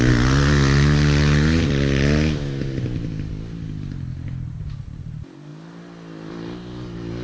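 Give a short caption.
Kawasaki KLX pit bike's small four-stroke single-cylinder engine revving up and down as it is ridden.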